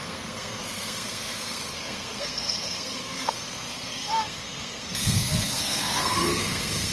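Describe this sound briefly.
Street traffic: motorbike and scooter engines passing.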